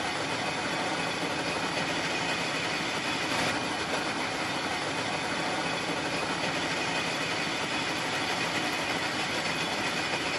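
Cotton mill spinning machinery running, a steady dense mechanical whirr and rattle with no change in pace.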